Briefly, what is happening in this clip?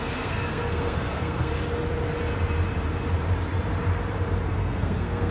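Vintage diesel locomotive engine running steadily: a low drone with a steady higher tone above it.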